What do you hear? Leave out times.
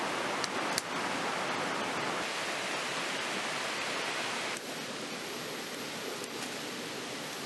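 Steady rushing of a forest stream.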